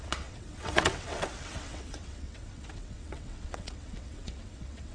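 A few light knocks and clicks at uneven intervals, the loudest cluster about a second in, over a steady low hum.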